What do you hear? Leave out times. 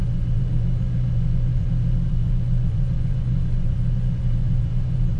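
Car engine idling steadily, heard from inside the cabin as a low, even hum.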